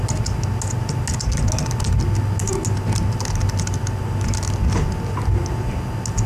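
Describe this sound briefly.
Typing on a computer keyboard.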